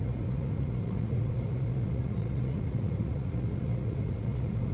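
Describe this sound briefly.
Steady cabin noise inside a Boeing 777-300ER on approach, heard at a window seat beside the wing: a low rumble of airflow and its GE90-115B turbofan engines, with a faint steady high whine.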